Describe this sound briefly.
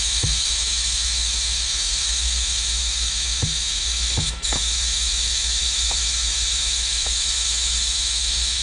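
Gravity-feed spray gun hissing as it lays polyester primer onto a steel fender in long passes.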